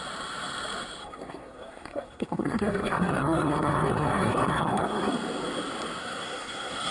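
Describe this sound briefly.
Scuba diver breathing through a regulator underwater.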